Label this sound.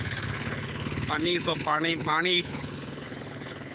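motorcycle engine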